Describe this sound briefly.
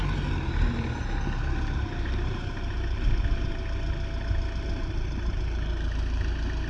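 MTZ tractor's diesel engine running and fading somewhat as it pulls away with a Heger deep-ploughing plough.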